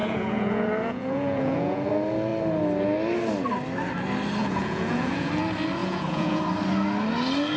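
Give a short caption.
Drift cars' engines revving hard through a wet corner, with tyres skidding. The pitch climbs and falls again and again as the drivers work the throttle, and several engines overlap at once.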